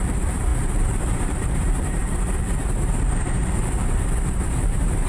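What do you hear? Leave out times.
Cabin noise of a Daihatsu Gran Max pickup driving flat out at about 140 km/h: a steady, loud mix of engine, road and wind noise with a constant high-pitched hiss over it.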